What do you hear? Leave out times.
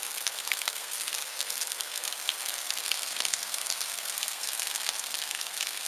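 Thunderstorm rain falling steadily on grass and pavement.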